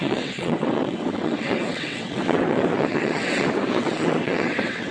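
Two narrow-gauge steam tank locomotives, Lyn and Lyd, double-heading a train past, their exhaust beats running together into a continuous loud chuffing rush.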